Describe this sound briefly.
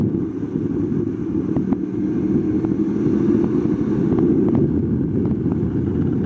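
2021 Yamaha R1's crossplane inline-four engine running at speed on a race track, mixed with heavy wind rush on the bike-mounted camera's microphone.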